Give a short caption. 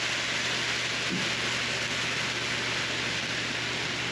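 Warm water poured slowly into a hot skillet of browned flour for brown gravy, sizzling and hissing as it turns to steam, the sizzle slowly dying down.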